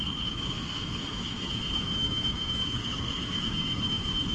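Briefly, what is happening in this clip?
Insects chirring steadily in a high, even tone, over a continuous low rumble.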